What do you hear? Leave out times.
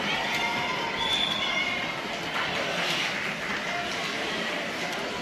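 Ice hockey rink ambience during play: scattered distant voices and shouts of players and spectators over the scrape of skates on ice.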